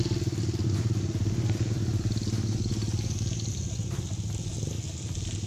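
Motorcycle engine running steadily.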